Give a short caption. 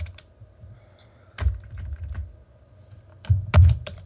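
Computer keyboard typing in irregular bursts of keystrokes: a short group.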